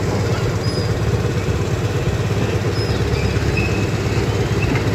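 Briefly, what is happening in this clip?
Motorbike engine idling steadily.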